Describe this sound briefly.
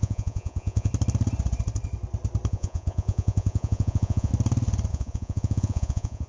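Royal Enfield Bullet's single-cylinder engine running through a chrome open silencer, with an even thump of firing pulses. It is blipped up and down repeatedly for the first two-thirds.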